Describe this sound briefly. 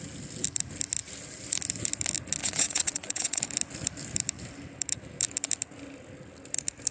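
A bicycle ride with tyre rumble and wind buffeting the microphone, broken by irregular crackling and rattling from the bike on the path.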